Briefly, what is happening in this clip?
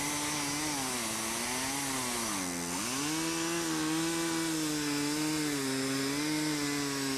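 A small petrol engine running, its pitch rising and falling again and again as the throttle is worked.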